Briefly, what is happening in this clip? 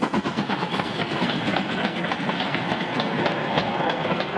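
GWR 5101-class 2-6-2 prairie tank No. 5199 steaming up the line with a short goods train, its exhaust beats rapid and even, getting louder as it approaches.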